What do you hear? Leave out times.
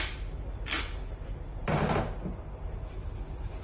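Light clicks and knocks of a squeeze bottle and small condiment jars being picked up and set down on a kitchen counter.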